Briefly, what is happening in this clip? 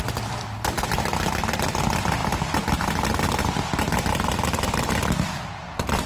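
Rapid gunfire from blank-firing rifles and machine guns, crackling almost without a break, with a few brief pauses. A vehicle engine runs underneath.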